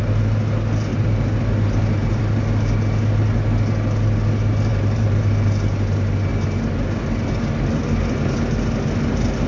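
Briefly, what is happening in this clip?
Hydraulic vibratory pile hammer clamped on a steel piling casing, running with a steady deep hum.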